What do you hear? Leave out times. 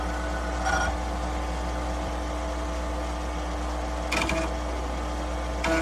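Steady mechanical hum with several held tones, broken by scattered clicks and knocks.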